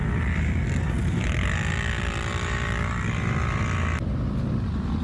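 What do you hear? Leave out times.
Off-road ATV engines running loud and steady in the mud, their pitch wavering.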